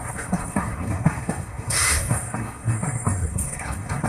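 Freight train of fuel tank wagons rolling past: a steady rumble with quick, uneven clicks of the wheels over the rail joints, and a brief loud hiss about halfway through.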